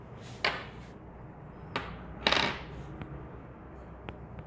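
Brass shells of a lever-action CO2 BB rifle being handled and loaded with steel BBs: a few sharp clicks and short metallic rattles, the loudest about two and a half seconds in.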